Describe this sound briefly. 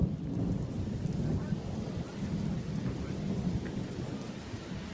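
Thunder rumbling and rolling in a derecho thunderstorm over a steady hiss of rain.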